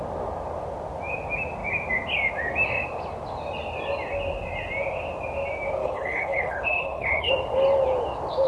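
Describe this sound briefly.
Several songbirds chirping and twittering in a faint evening chorus, while another bird gives a low call in repeated series of several notes, over a steady background hiss.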